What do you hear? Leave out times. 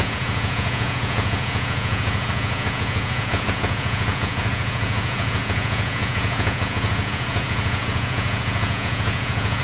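Vertical band sawmill running and cutting through a large teak log, a loud, steady machine drone with a fast even pulsing.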